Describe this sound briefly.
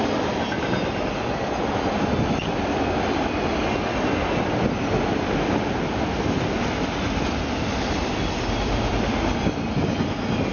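Freight train of auto-rack cars rolling past at speed: a steady loud rush of steel wheels on rail.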